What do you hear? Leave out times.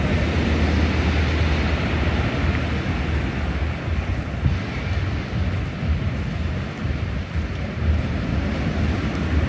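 Wind buffeting the microphone in a low, unsteady rumble, rising and falling in gusts.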